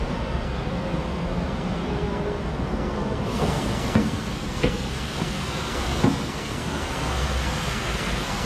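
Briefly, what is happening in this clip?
Steady, loud industrial hiss and rumble of shop machinery or air, with no clear rhythm.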